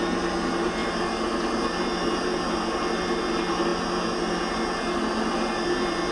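Electric stand mixer running steadily with its beaters in cake batter, giving a constant motor hum.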